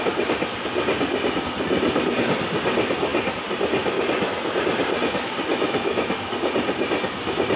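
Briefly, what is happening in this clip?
Passenger coaches of an express train running past at speed: a loud, steady rumble of wheels on rails with a rapid clickety-clack.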